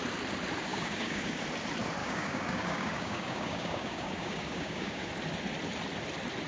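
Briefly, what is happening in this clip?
Stream water rushing steadily.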